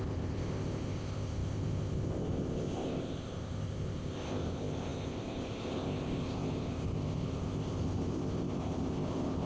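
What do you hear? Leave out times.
Heavy ocean surf breaking and washing up a sandy beach in a steady rush, with wind buffeting the microphone.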